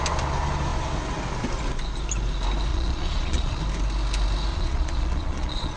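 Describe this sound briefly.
John Deere 6510 tractor's diesel engine running steadily under way, heard from inside the cab as a deep drone.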